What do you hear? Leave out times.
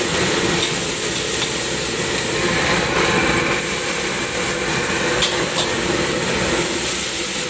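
Stir-frying in a carbon-steel wok on a restaurant gas wok burner: the burner runs with a steady rush while the metal spatula clatters and scrapes against the wok.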